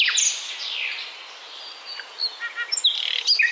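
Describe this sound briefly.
A small waterfall splashing into a stream.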